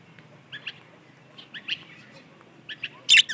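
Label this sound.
budgerigar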